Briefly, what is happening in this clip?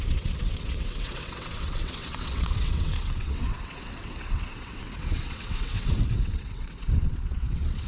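Wind buffeting the microphone in uneven gusts, over a steady hiss of groper fillets cooking.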